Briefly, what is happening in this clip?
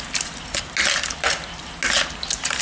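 A spoon stirring wet minced-pork-and-chilli dressing and scraping against a ceramic bowl.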